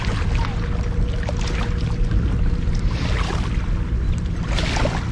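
Outdoor wind rumbling on the microphone, with small waves lapping and splashing at the water's edge. There is a splash about three seconds in and another about five seconds in.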